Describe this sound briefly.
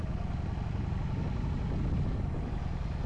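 Motorcycle engine running steadily at low speed as the bike rolls slowly, heard from the rider's position.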